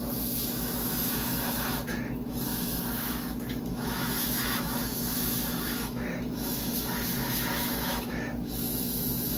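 Breath blown steadily through a thin plastic tube to push wet alcohol ink across resin, with brief pauses for breath about four times.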